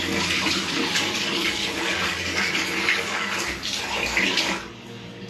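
Water running from a tap into a bathroom sink, splashing as hands scoop it up to wash a face; the running water stops near the end.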